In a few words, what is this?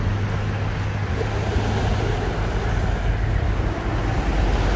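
ocean waves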